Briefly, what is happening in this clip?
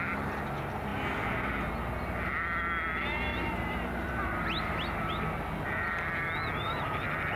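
A flock of sheep bleating continuously, many overlapping calls, over a steady low hum of farm vehicle engines.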